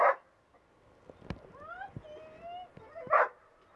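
A search dog barking twice, about three seconds apart, with high rising whines between the barks and a sharp knock midway.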